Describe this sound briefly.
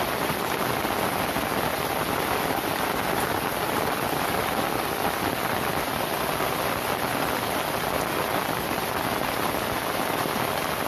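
Steady, even rain falling on a thatched roof of lontar palm leaves.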